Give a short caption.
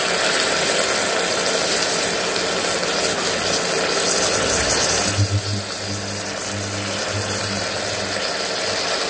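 Soaked basmati rice, green peas and cashews sizzling as they fry in hot ghee in an aluminium pressure cooker.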